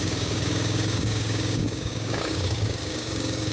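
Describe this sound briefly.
Small kids' quad ATV engine running steadily at idle with slight changes in speed as the quad is moved a short way. It is freshly serviced and running well, like new.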